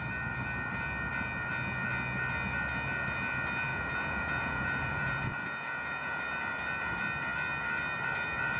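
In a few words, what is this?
crossing bell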